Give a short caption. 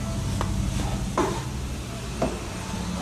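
Wooden spatula stir-frying instant noodles in a pan.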